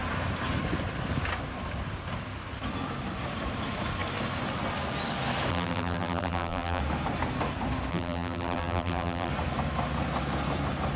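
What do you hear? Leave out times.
Heavy diesel earthmoving machines, a bulldozer and a wheel loader, running under load, a steady low engine rumble with occasional knocks.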